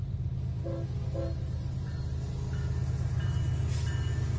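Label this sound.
freight train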